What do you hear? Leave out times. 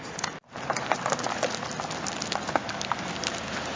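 Footsteps crunching on gravel: a dense run of small crackling clicks over a steady rustle.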